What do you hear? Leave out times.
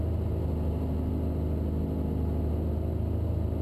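Cessna 172's six-cylinder Continental O-300 engine and propeller running at reduced power on final approach, heard inside the cabin over the airflow.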